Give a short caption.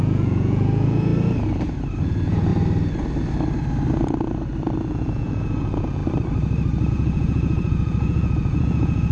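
2018 Indian Scout Bobber's V-twin engine running through a stage 1 exhaust while riding.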